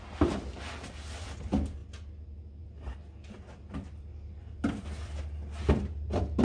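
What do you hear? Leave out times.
Cardboard boxes being handled: a smaller box is shifted about and lifted out of a large shipping box, with scattered bumps, scrapes and rustles of cardboard on cardboard, over a steady low hum.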